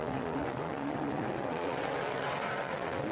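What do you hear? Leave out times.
Several V8 super saloon race cars lapping a dirt speedway oval, their engines running hard and rising and falling in pitch without a break.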